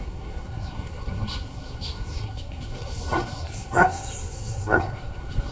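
Three short pitched animal calls, each well under half a second, spaced less than a second apart in the second half, over a steady low hum.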